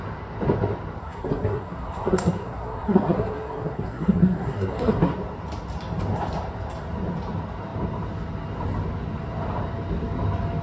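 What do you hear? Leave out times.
Running noise inside a moving Kintetsu Hinotori limited express carriage: a steady low rumble.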